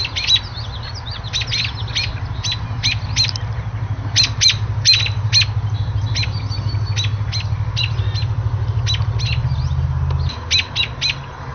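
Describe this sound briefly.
American robins giving sharp alarm calls in quick bursts, the mobbing calls robins make at a kestrel near their nest.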